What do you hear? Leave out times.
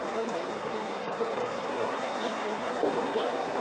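Bamboo leaves rustling in the wind, a steady hiss of foliage, with short faint bird chirps now and then.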